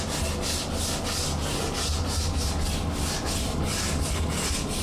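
Hand scrub brush scrubbing bathroom tiles back and forth, a steady rhythm of about three strokes a second, working at hard-water deposits.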